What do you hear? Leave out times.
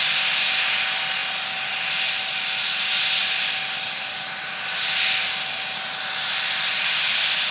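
McDonnell Douglas MD902 Explorer helicopter's twin turboshaft engines running on the ground.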